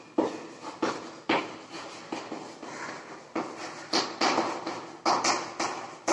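Chalk writing on a chalkboard: an irregular run of short taps and scrapes as the chalk strikes and drags across the board letter by letter.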